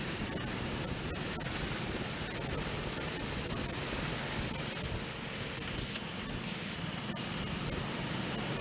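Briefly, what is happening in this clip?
Onboard sound of a racing kart's engine running hard among other karts, under a steady rush of noise.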